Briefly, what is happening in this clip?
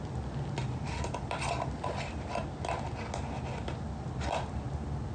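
Metal screw-top lid of a small candle tin being twisted open by hand.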